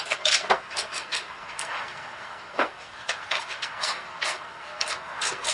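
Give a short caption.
Scattered light clicks and knocks of hand tools being handled, some in quick runs of a few.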